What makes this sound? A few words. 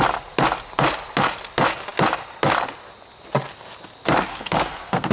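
hammer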